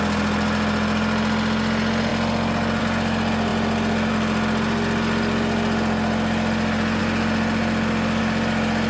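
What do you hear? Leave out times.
Compact tractor engine running at a steady speed.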